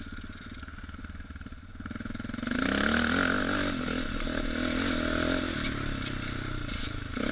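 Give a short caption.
Dirt bike engine revving up and dropping off again and again as it is ridden over a rough dirt track.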